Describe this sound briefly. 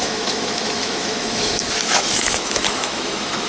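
Scattered light clicks and taps of metal parts being handled as a graphics card's bracket is fastened into a computer case.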